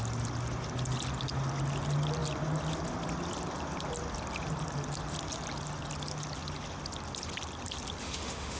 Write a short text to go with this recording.
up close at the fountain in the small park facing the prva gimnazija, as some skaters sitting under a nearby tree strummed a few chords on a mandolin.